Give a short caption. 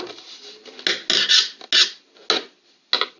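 Irregular sharp clicks and clatters of a tool working at tight screws in the plastic base of a drip coffee machine being taken apart.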